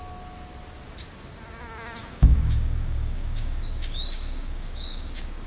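Insects buzzing steadily at a high pitch, with short bird chirps near the start and again after the middle. About two and a half seconds in, a sudden deep thud breaks in and leaves a low rumble underneath.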